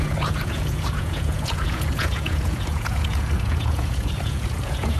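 Miniature horse chewing carrot close to the microphone: irregular wet crunches and clicks.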